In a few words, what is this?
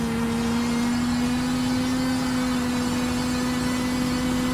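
vehicle engine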